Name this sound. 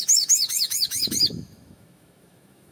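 sunbird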